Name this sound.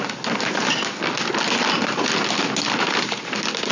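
wrapping paper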